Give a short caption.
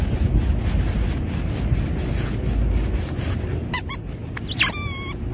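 Labradoodle digging in sandy soil, its paws scraping steadily.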